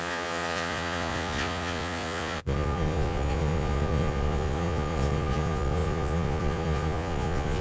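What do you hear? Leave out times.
Tractor engine running steadily under load while pulling front and rear reversible ploughs through stubble.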